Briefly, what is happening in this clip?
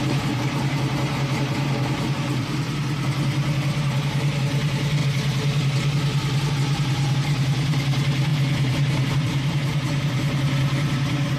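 Chevrolet Camaro Z28's V8 engine idling, a loud, steady low rumble that neither revs up nor changes.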